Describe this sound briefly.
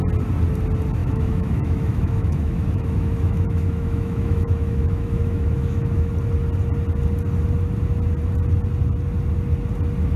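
Steady low cabin rumble of a jet airliner in flight.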